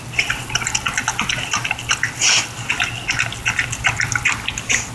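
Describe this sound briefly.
A dog eating soft turkey leftovers: wet chewing and smacking in quick clicking runs.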